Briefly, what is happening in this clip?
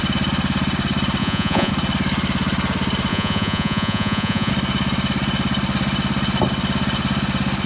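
Woodland Mills portable sawmill's small gas engine idling steadily while the saw head is not cutting. A couple of brief knocks from the timber being handled.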